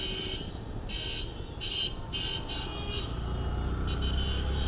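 Motorcycle riding in town traffic: a steady low rumble of engine and road noise, with a run of short, high vehicle-horn beeps over the first three seconds and a fainter one about four seconds in.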